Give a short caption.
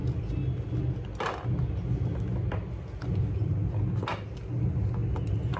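Set chocolates being pushed out of a silicone mould and dropping onto a plate.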